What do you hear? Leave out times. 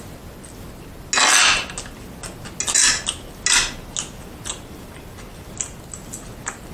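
Close-miked eating: a metal fork clinking and scraping on a plastic food tray while noodles are eaten, with a handful of sharp, loud bursts and smaller clicks between them.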